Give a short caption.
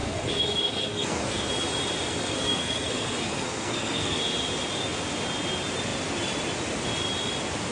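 Very heavy rain pouring down: a steady, even hiss.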